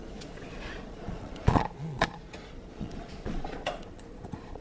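Chopped onion and celery being scraped and gathered together on a cutting board with a knife and hand: light taps and clicks, with two sharper knocks about two seconds in.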